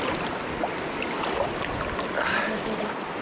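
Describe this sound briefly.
River water running steadily, with a few faint short ticks scattered through it.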